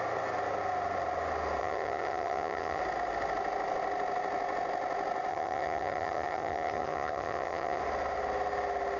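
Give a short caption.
Open-wheel race car at speed on a circuit, heard from an onboard microphone by the rear wheel: the engine runs hard with its note sinking and rising through the corners, under steady wind and road noise.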